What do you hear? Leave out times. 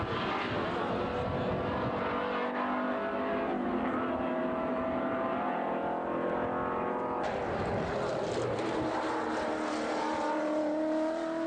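Touring car racing engines running at high revs as the cars go by, the engine notes rising and falling in pitch as they pass and accelerate.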